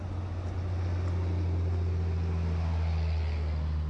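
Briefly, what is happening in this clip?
A steady low mechanical hum, like an engine or machinery running.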